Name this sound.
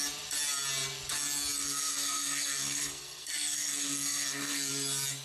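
angle grinder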